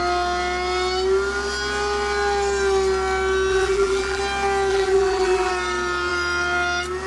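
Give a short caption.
Router in a router table running at full speed, a loud high-pitched motor whine, while a hardwood cutting board is fed along the bit to put a rounded curve on its edges.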